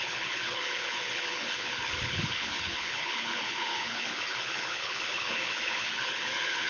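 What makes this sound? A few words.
hair dryer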